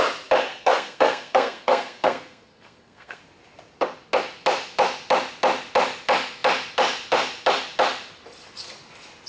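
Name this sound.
hammer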